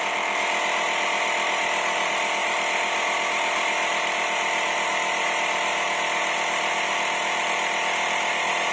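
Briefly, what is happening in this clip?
A 12-volt air compressor running steadily, supplying air to a pneumatic cylinder that is slowly closing a chicken-coop door.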